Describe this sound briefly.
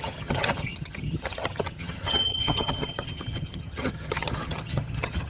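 Hands working a chili marinade into a raw duck: wet squishing, slapping and crackling handling sounds with many small clicks.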